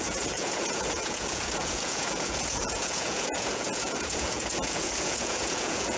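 Freight train wagons rolling past, a steady rumble with the steel wheels clicking over the rail joints.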